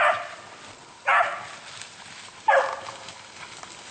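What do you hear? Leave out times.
Beagle hounds baying on a rabbit's trail.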